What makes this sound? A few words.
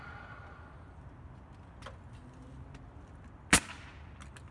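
power saw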